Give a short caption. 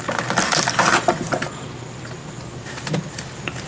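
Handling of a plastic food container and salad leaves, with scattered clicks, taps and rustles as lettuce is dropped into an iguana enclosure.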